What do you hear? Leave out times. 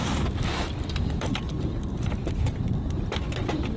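Wood fire crackling in a metal fire stand.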